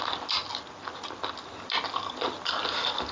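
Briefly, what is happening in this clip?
A person eating close to the microphone.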